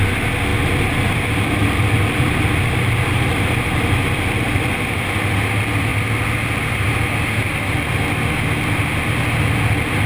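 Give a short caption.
Zenair CH 701 light aircraft's engine and propeller running steadily in flight, heard from inside the cabin with a constant rush of airflow noise.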